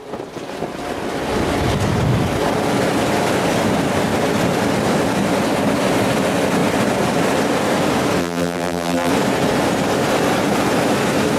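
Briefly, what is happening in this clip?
Irregular rattles and knocks.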